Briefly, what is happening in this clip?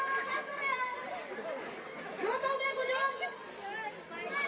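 Speech: the actors trading spoken lines over the stage microphones, with crowd chatter behind.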